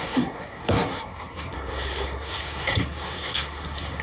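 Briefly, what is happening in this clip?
Wooden rolling pin rolling out soft dough on a floured wooden board: quiet rubbing with scattered light knocks of wood on wood.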